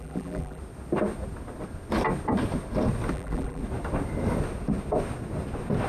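Irregular scrapes and knocks from a person working in a dirt crawl space under a house. They start about a second in and come several times a second, the loudest a little under two and a half seconds in.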